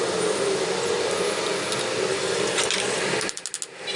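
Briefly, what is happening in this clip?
Small metallic clicks from a brass pivot screw and nut being fitted into steel scissor blades: one click.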